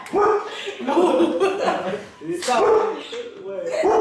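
A pet dog barking among women's voices and laughter.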